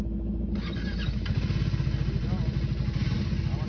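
Triumph 400 single-cylinder motorcycle engine running in neutral. About a second in it gets suddenly louder as the throttle is opened, and it keeps running at raised revs.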